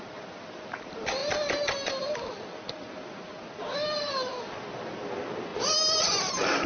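Young kittens mewing: thin, high mews that rise and fall, one about three and a half seconds in and a louder one about five and a half seconds in. A quick run of five sharp clicks comes about a second in, and two low thumps near the end.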